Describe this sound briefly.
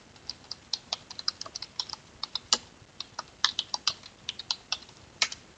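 Typing on a computer keyboard.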